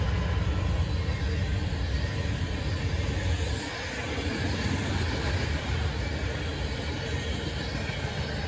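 A diesel-hauled freight train passing close by. The low rumble of the Norfolk Southern locomotives fades about three and a half seconds in, and a steady rolling noise from the tank cars and covered hoppers carries on.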